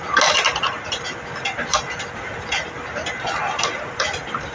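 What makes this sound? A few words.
clock movement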